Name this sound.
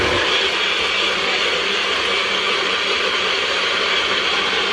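blender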